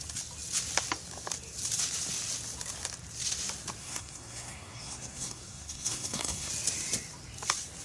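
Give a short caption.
Dry, crumbly grey cast chunks being crushed and crumbled by hand, with loose powder and grit trickling through the fingers: a steady gritty hiss broken by many irregular small crunches and cracks.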